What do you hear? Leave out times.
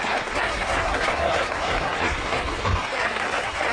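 Studio audience applauding steadily, a dense crackle of many hands clapping.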